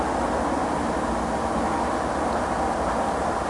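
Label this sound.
background noise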